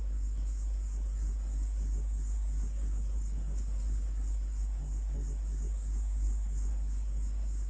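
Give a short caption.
Steady electrical hum with a constant high-pitched whine, the recording's background noise, with a few faint clicks.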